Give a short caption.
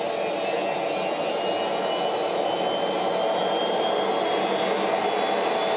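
Homemade jet engine spinning up on a hand-held electric starter pressed to the compressor shaft, with combustion lit in the chamber.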